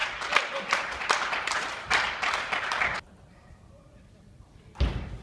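Scattered hand clapping and indistinct voices in a sports hall, cut off abruptly about two-thirds of the way in. Near the end, a single heavy thud.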